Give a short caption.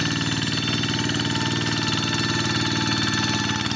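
Walk-behind hand tractor's single-cylinder diesel engine running steadily under load as its cage wheels churn through flooded paddy mud.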